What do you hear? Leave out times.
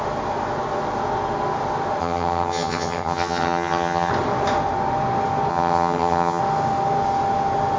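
Steady roar of a glassmaking furnace and glory-hole burner with a constant hum, and a few light clinks of a steel hand tool against a lead crystal goblet being shaped on the punty.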